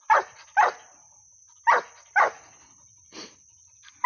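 A young Mountain Cur hound barking up a tree, treeing a baby squirrel. The barks come in pairs, two and then two more, with a fainter fifth near the end.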